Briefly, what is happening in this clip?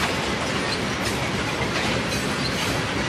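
Freight cars of a long CN train, boxcars giving way to tank cars, rolling past steadily: a continuous wheel-on-rail rumble with clickety-clack over the rail joints.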